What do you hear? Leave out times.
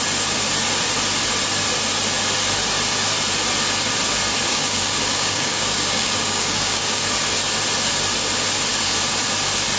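Steady machine hum and hiss from the equipment of a running helicon plasma source, with a strong high hiss, several steady whining tones and a low hum.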